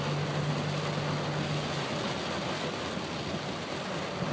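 Storm rain falling on a moving car's roof and windshield, heard from inside the car, with tyres running on the wet road. A steady low hum stops about two seconds in.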